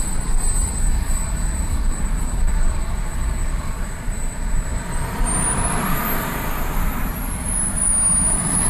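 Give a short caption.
Model jet's small turbine engine whining during its takeoff run. The high whine holds steady.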